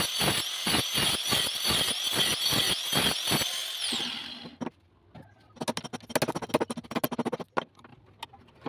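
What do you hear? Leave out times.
Angle grinder with a cutting disc running at full speed while cutting a row of kerfs into a block of old wood, its high whine broken again and again as the disc bites in and out.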